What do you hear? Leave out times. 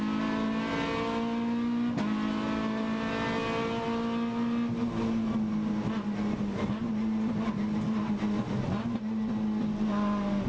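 Renault Clio RS rally car's engine heard from inside the cockpit, driven hard.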